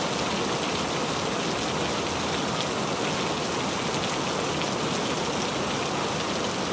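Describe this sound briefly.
Steady rain falling: an even hiss with the odd slightly louder drop standing out.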